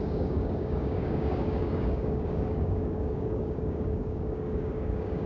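Steady low rumbling drone from a meditation frequency track, with a faint sustained tone held underneath. It is unchanging throughout.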